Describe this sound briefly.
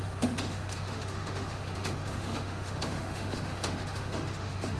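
Tractor engine running steadily while a feed-out wagon's conveyor throws silage out the side, with frequent short clattering knocks over the drone.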